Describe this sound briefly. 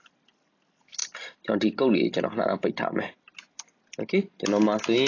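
Typing on a computer keyboard.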